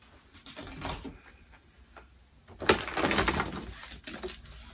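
Rustling and handling noise as items are rummaged for in a shopping bag. The noise starts suddenly about three seconds in and fades out over the next second or two.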